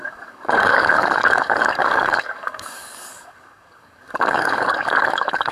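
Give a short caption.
Scuba diver breathing through a regulator underwater.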